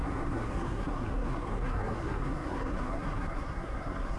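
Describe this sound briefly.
Motorcycle engine running steadily at riding speed, with a constant rumble of wind and road noise over the microphone.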